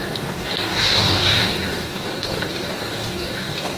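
Chicken liver and gizzard curry simmering in a pot: faint bubbling with scattered small pops.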